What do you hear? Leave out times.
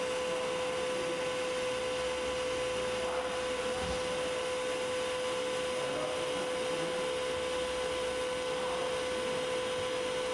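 DC TIG welding arc from an HTP Inverarc 200 TLP burning steadily on mild steel, with pulse off.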